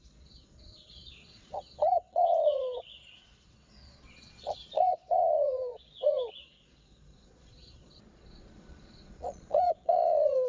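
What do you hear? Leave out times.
Spotted dove cooing.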